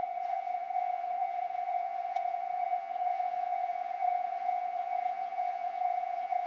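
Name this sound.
freight train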